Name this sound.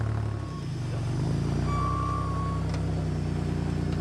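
buggy engine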